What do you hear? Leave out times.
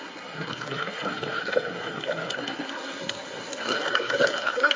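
Underwater sound of a scuba diver breathing through a regulator.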